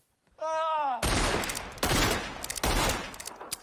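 Film gunfire from a revolver: a man's short cry, then loud shots with a long ringing echo. The first shot comes about a second in and another near three seconds.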